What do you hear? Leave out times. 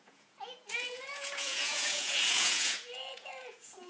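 A toddler's high voice babbling and exclaiming, with bursts of wrapping paper crinkling and tearing.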